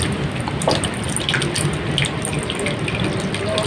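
Broth poured from a pot over stuffed zucchini packed in a pan: a faint trickle with scattered small drips and splashes.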